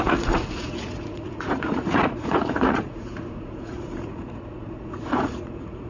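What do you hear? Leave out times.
Hands handling packaging: crinkling plastic shrink wrap and a cardboard box being opened, with a hard plastic socket-set case scraping as it slides out. The handling makes irregular rustles, crackles and clicks.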